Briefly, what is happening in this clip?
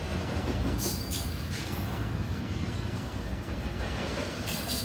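Double-stack intermodal freight train rolling past close by: a steady rumble of wheels on rail, with a few sharp clicks and squeaks.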